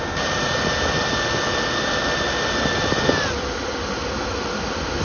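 Steady rush of air from a 7000 BTU 12-volt DC air conditioner's blower, with a faint high whine that stops a little after halfway. Near the end the air noise jumps much louder and rougher for about a second and a half as the airflow blows straight onto the microphone at the duct opening.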